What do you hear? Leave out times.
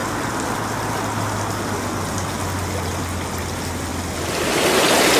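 Steady rush of running water.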